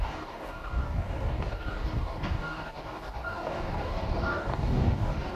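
A vehicle's reversing alarm beeping, one short high beep about every second, over a steady low rumble.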